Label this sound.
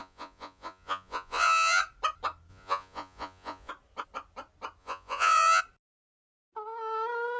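chicken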